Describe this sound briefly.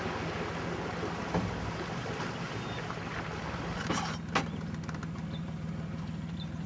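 Small river boat's motor running steadily with a high whine as the boat travels, its note shifting a couple of times.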